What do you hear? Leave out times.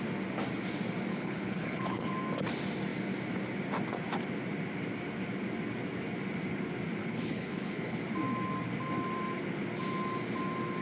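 Automatic car wash heard from inside the car: a steady machinery hum with water spray and cloth strips washing over the car.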